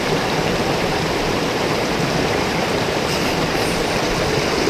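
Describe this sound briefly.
A small rocky mountain stream running over stones: a steady rush of water.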